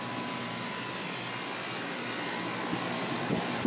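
Guardian 4-ton central air conditioner condensing unit running: a steady whoosh from the spinning condenser fan over its Bristol compressor, with a thin steady tone. A couple of short knocks come just before the end.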